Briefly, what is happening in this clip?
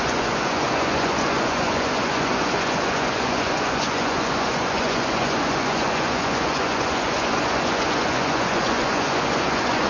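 Steady rain falling, an even hiss of water that holds the same level throughout.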